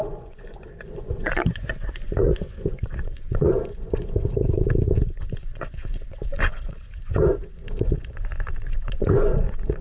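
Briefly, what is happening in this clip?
Water gurgling and bubbling around a submerged camera during a spearfishing dive, in irregular surges with sharp knocks and splashes.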